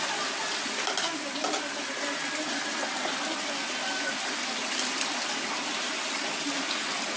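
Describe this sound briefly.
Cleaver chopping roast pork on a thick wooden chopping block.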